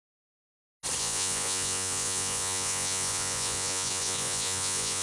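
Silence, then a shower running about half a second in: a steady spray of water that starts abruptly and holds an even level.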